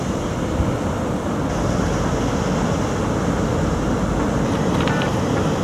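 Steady wind buffeting the microphone, a rumbling noise with no clear tone.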